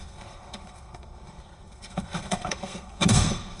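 Plastic dash switch plate of a Can-Am Commander being pried at by hand: a few light clicks, then one loud plastic knock about three seconds in as the stuck panel is forced. The panel is tough to come off.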